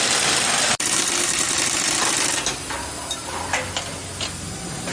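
Pneumatic air tool rattling rapidly and loudly on a motor-tricycle assembly line, cutting off sharply after about two and a half seconds, followed by quieter workshop noise with a few sharp metal knocks and a low hum.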